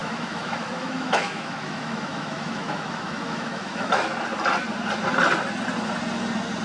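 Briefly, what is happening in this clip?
Hyundai 220 hydraulic excavator's diesel engine running steadily while it digs, with sharp knocks and scrapes of the bucket against rock and earth several times.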